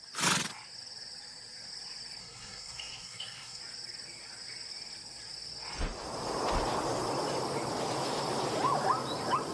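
Savanna ambience with a steady, high-pitched drone of crickets or other insects. A short snort from a zebra comes right at the start. About five and a half seconds in, a louder rushing noise sets in, and near the end a few short rising calls repeat over it.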